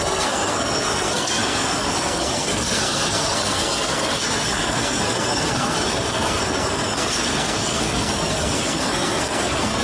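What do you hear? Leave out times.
Automatic edible-oil bottle filling line running: a steady mechanical clatter from the filler and conveyors, with a faint high whine and occasional short clicks.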